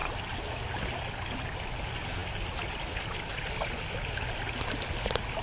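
Shallow river running steadily over a gravel riffle, with a few brief splashes near the end.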